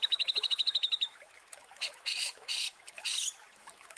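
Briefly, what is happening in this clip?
Grey-cheeked bulbul (cucak jenggot) giving harsh, rasping calls in short bursts, running into rapid chattering trills.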